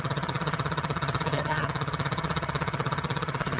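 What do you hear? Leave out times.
R170A 4 hp single-cylinder diesel engine running fast and steady just after starting, a rapid even knock of firing strokes.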